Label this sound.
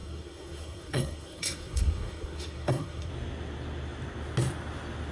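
throwing knife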